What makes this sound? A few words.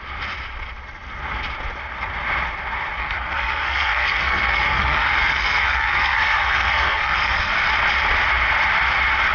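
skis on snow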